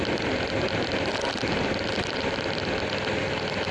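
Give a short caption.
Motorcycle riding along at a steady pace.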